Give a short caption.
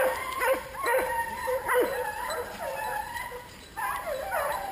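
A pack of hunting hounds giving tongue (baying) on a wild boar's scent during a boar-hunting hound trial.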